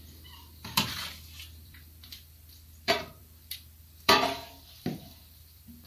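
A ladle and stirring paddle knocking against the homemade kettle while working thick scrapple mush: four sharp knocks at uneven intervals, the loudest a little past the middle.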